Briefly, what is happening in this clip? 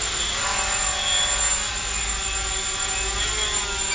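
Micro quadcopter (RC Logger Eye One Xtreme on a carbon fiber frame, with RC Tiger brushless motors and carbon fiber props) buzzing in flight.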